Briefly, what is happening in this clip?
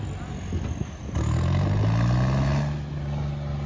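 John Deere tractor's diesel engine revving hard under load as it drives through shallow river water, with water splashing.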